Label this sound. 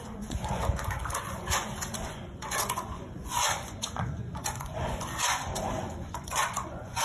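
trowel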